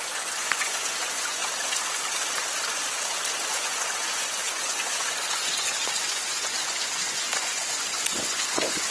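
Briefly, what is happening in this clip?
Fast-flowing stream rushing over rocks, a steady hiss of running water.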